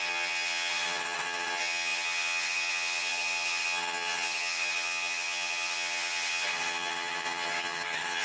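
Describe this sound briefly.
Felder FB 510 bandsaw running steadily while its blade cuts through a large, dried wood burl fed through by hand.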